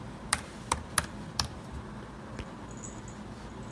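Four keystrokes on a Late 2016 MacBook Pro's butterfly-switch keyboard, sharp clicks in quick succession over about a second. The keys have a weird clicky sound, hollow almost.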